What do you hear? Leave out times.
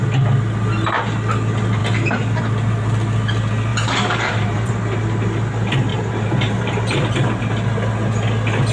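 Tata Hitachi crawler excavator's diesel engine running steadily as the machine crawls down off a trailer onto the road, its steel tracks clanking and clinking irregularly.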